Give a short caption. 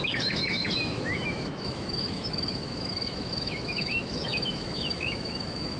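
Steady high-pitched insect trill running without a break.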